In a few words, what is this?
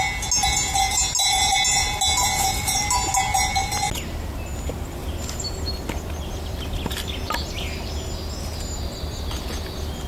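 cowbell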